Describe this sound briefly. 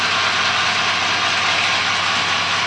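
HO scale model freight train running on the track.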